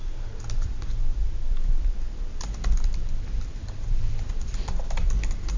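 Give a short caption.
Typing on a computer keyboard.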